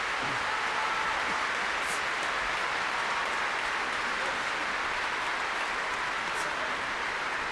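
Large concert audience applauding, a dense, even clapping that holds steady after the orchestra and singers have stopped.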